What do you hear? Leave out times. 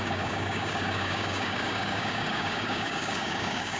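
Engine of a rice-harvest machine idling steadily.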